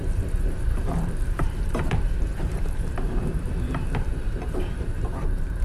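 A wooden spatula stirs shrimp and vegetables through a sauce in a frying pan, giving a few light, irregular knocks against the pan over a steady sizzle.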